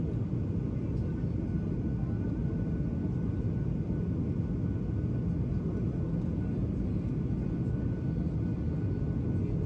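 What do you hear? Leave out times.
Steady cabin noise inside a Boeing 737-800 on descent, heard from a window seat over the wing: the CFM56-7B jet engines and rushing airflow make a low, even rumble with faint steady hums above it.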